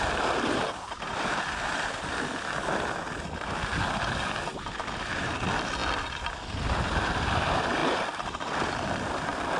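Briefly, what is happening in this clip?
Skis scraping and hissing over packed snow turn after turn, with wind rushing over the microphone. It starts quieter.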